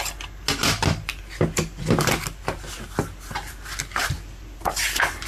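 Handling of an open plastic CD jewel case and its paper booklet: a run of sharp plastic clicks and taps, loudest about half a second in and again near the end, with paper rustling as the booklet's pages are turned.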